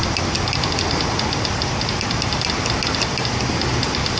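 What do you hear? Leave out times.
Night insects calling: a steady high-pitched buzz with rapid ticking pulses in repeated bursts.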